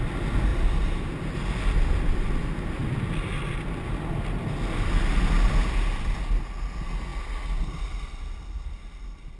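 Wind buffeting the camera microphone during a fast ski run, with the hiss of ski edges carving over packed snow swelling through each turn. The noise quietens over the last few seconds.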